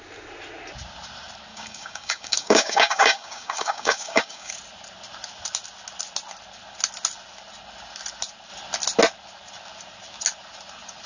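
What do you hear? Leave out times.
Automatic wire stripper clicking and snapping as its jaws close on and strip thin wires, mixed with small knocks from handling the plastic mirror housing. The clicks come irregularly.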